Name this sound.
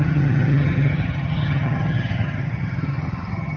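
vehicle engine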